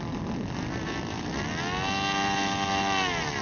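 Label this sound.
model airplane engine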